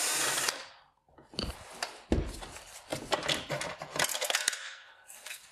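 A cordless power driver runs once for under a second, backing out a T20 Torx screw from the plastic headlight housing. It is followed by a string of sharp plastic clicks, knocks and scrapes as the clear turn signal reflector is worked loose and lifted out.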